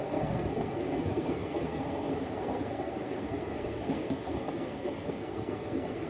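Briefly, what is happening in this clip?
Indian Railways passenger coaches rolling past, a steady rumble and clatter of wheels on the rails.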